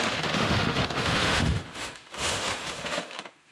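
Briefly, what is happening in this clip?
Clear plastic bags crinkling and rustling as coilover shocks are handled in a foam-packed cardboard box.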